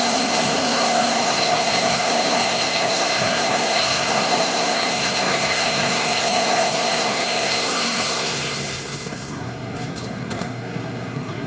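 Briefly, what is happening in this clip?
Handheld electric drill running steadily under load, boring the 10 mm compression-release hole through a drill fixture's bushing into a Harley-Davidson Twin-Cam cylinder head, with a steady motor whine.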